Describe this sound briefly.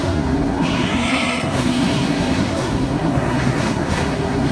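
CNC milling machine cutting a metal airsoft gearbox block under coolant spray: a loud, steady machine drone with hiss.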